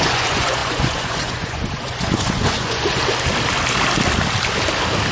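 Wind buffeting the microphone, with small waves washing against shoreline rocks underneath.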